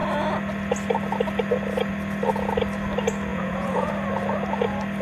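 A small animal making short, quick calls in irregular runs, over a steady low electrical hum.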